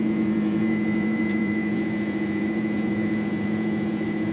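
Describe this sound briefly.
Jet airliner's engines at takeoff thrust, heard inside the cabin as the plane lifts off and climbs. A loud, steady drone carries a thin, steady high whine throughout.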